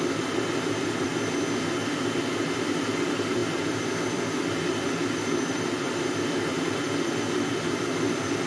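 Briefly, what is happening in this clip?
AEG stand mixer running steadily, its motor and beater going without change in speed.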